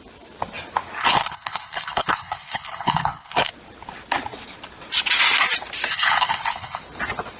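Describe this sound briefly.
Cardboard packaging and paper inserts being handled: scattered rustles, scrapes and light knocks.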